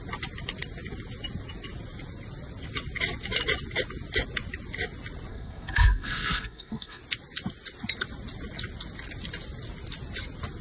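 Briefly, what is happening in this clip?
Close-up eating sounds of noodles: many short wet clicks of chewing and smacking, with brief slurps.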